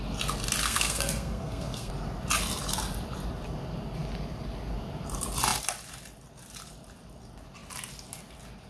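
Crunching of someone biting into and chewing a crispy double-fried Korean fried chicken drumstick, several crunches a second or two apart. A low steady rumble underneath stops about two-thirds of the way through.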